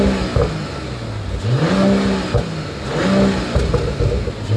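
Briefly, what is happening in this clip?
Mercedes-AMG CLE 53's 3.0-litre inline-six heard from behind its quad tailpipes.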